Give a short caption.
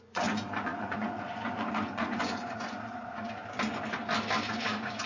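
Electric cement mixer switched on with its drum empty, given a first test run.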